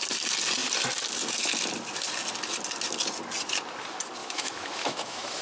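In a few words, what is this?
aluminium foil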